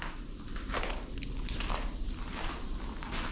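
Footsteps crunching over a floor strewn with rubble and debris, a string of uneven steps.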